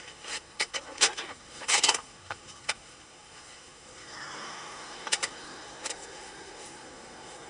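Handling noise: a quick run of sharp clicks and rustles for about three seconds. Then a faint steady hum of several high tones comes in about three and a half seconds in, with a couple more light clicks.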